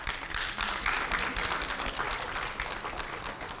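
Congregation applauding, with one person clapping really loud among them; the applause thins out toward the end.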